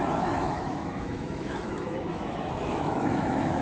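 Outdoor propane burner running at full flame under a large aluminium crawfish boil pot, giving a loud, steady rushing noise.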